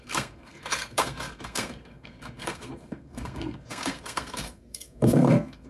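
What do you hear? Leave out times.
Thin sheet-metal PCI slot covers being worked out of a desktop PC's steel case.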